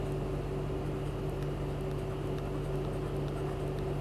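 Steady low background hum with a couple of constant tones, and faint light ticks of a stylus writing on a tablet screen.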